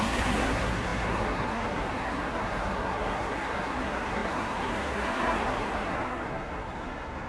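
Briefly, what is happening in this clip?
City street traffic: cars driving past on the road, each one's engine and tyre noise swelling and fading as it goes by, several times over the stretch.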